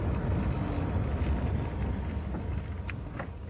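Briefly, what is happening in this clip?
Police car cabin interior as the car slows to a stop.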